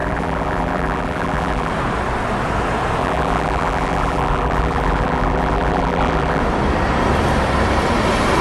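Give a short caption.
Dense road traffic, a continuous wash of passing vehicles and tyre noise.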